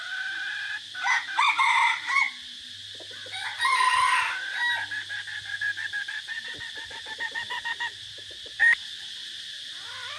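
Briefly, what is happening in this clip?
Caged red junglefowl decoy roosters crowing in turn.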